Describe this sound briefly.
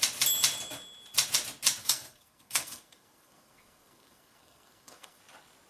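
1967 Olympia SM9 manual typewriter typing fast.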